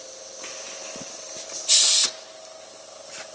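Bespoke pot-removal machine, fed by a hose, squashing a tree's growing pot: one short, sharp hiss of released air about one and a half seconds in, over a faint steady hum and a few light clicks.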